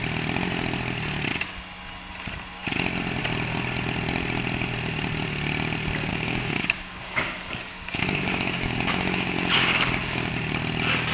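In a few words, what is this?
brush cutter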